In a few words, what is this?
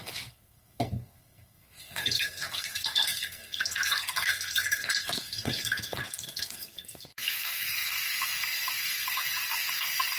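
water tap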